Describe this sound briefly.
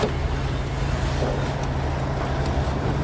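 Steady low hum of an idling vehicle engine, with scattered clunks and knocks as a boat outboard motor and gear are loaded into a car's boot.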